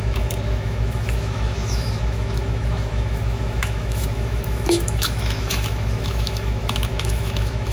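Steady low hum with scattered faint clicks and taps, and one louder tick about four and a half seconds in.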